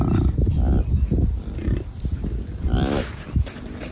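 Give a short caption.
American bison grunting.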